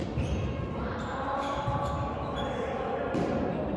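A volleyball struck by players' hands and arms a few times, sharp slaps echoing in a large sports hall, with players' voices in the background.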